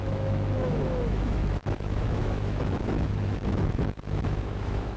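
Walkera F210 racing quadcopter's motors buzzing in flight under heavy hiss, with a whine that falls in pitch about a second in. The sound cuts out briefly twice.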